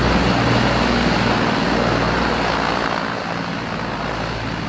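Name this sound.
aircraft engine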